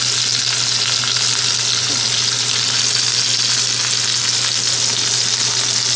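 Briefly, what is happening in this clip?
Beef rump roast searing in beef tallow in a hot frying pan.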